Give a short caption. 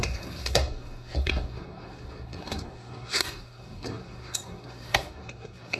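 Double-bit axe head set on a wooden board and fastened with a metal bar clamp.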